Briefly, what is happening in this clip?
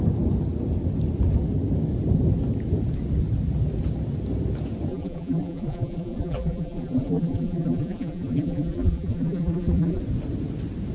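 Thunderstorm: a steady low rumble of thunder with rain, and a few faint sharp ticks.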